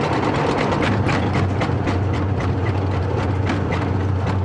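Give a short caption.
Wiegand bobkart sledge running fast down a stainless-steel trough: a steady rolling rumble with many small rattles and knocks as it takes the curves.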